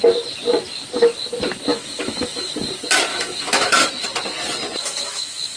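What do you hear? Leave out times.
Irregular metallic clicks and knocks of a socket wrench working a bolt on a small single-cylinder engine's block.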